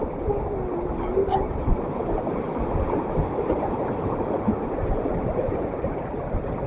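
Choppy sea washing steadily against the shore and pier, a continuous rushing of water with no distinct breaks.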